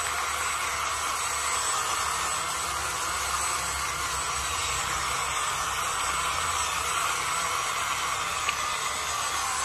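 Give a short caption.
Electric drive motor and geared axles of a WPL B16 6x6 RC truck whining steadily under hiss as it crawls through mud.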